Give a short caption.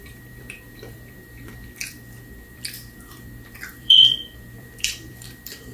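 A person eating chicken wings with their fingers: scattered wet mouth smacks, chewing and small clicks as meat is pulled off the bone, over a faint steady hum.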